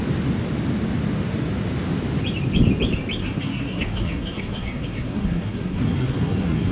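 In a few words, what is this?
ocean surf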